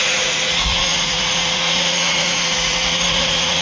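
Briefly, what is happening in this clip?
Handheld electric angle grinder grinding a 16-gauge steel plate, a steady motor whine under the harsh noise of the disc on the metal.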